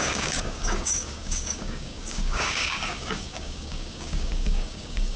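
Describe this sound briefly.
A marker pen handled and scratched on paper at a table.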